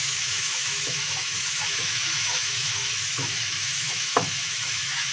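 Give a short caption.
Ground spice paste sizzling in hot oil in a wok while a wooden spatula stirs it.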